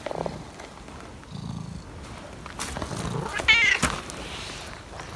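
Calico cat purring in faint low pulses that come and go every second or two, with one short, wavering meow a little before four seconds in, the loudest sound.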